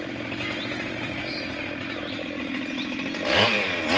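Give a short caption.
Petrol chainsaw idling steadily.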